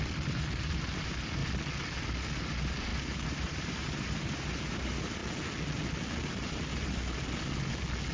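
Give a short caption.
Steady rush of wind and road noise at track speed on a camera mounted outside a BMW 1M, with the car's engine running low underneath.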